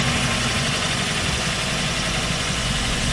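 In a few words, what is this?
car engine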